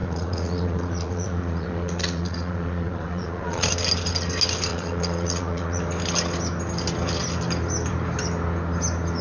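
Metal climbing gear, carabiners and quickdraws, clinking and jangling in a cluster of light clicks about three and a half to six and a half seconds in, over a faint steady low hum.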